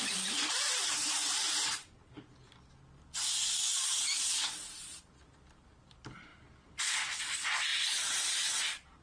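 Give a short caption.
Compressed-air blow gun blasting air in a run of hissing bursts over a keyboard's membrane and circuit sheets.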